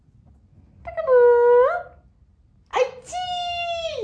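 Amazon parrot giving two long, steady-pitched calls: the first, about a second long, starts about a second in and lifts at its end; the second starts abruptly near the end and is held.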